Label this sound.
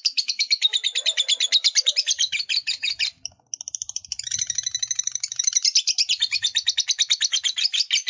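lovebird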